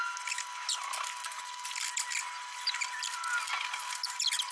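Kitchen shears snipping and cracking through raw lobster tail shells: a run of irregular sharp clicks and crunches, thickest near the end.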